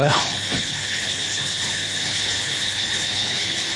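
Steady, high-pitched chirring of insects, unbroken throughout.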